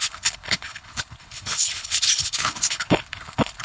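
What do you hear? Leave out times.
Workshop handling noise: scattered knocks and clicks as wooden parts are moved and fitted.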